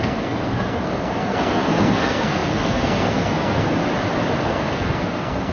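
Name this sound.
sea and wind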